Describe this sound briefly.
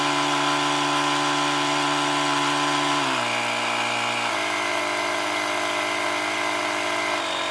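Etenwolf Vortex S6 cordless tire inflator's compressor running steadily as it fills a small tire.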